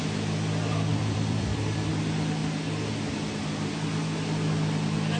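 Turbocharged Volkswagen VR6 engine running steadily at a constant pitch, not revving.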